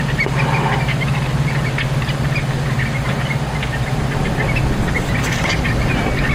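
A feeding flock of common redshanks giving many short, soft calls that overlap as a scattered chatter, over a low steady hum. A single sharp click comes about half a second in.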